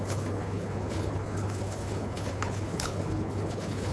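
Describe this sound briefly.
Dry sand-cement powder crumbled and sifted through the fingers into a bucket: a soft grainy rustle with scattered light ticks of grains, over a steady low hum.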